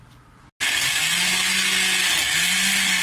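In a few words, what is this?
blender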